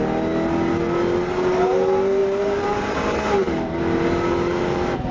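Supercharged LS3 V8 of a Chevy SS (Holden Commodore) at hard acceleration, heard from inside the cabin. The engine note climbs steadily and drops abruptly twice as the automatic gearbox upshifts, once just after the start and again about three and a half seconds in, then eases off near the end.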